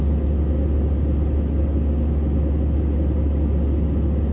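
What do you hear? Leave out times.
Steady low drone inside the cabin of an Airbus A320-family airliner in flight, the engines and airflow making a constant deep rumble.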